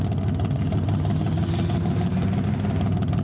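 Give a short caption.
Competition truck's engine running steadily, a loud low drone that holds an even pitch with no big revs.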